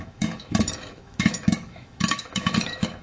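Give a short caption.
Popcorn kernels popping in a covered pan on the stove.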